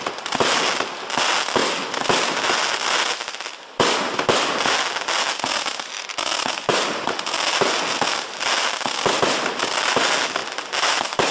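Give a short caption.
A 300-shot, 38 mm fireworks battery firing shells in rapid succession.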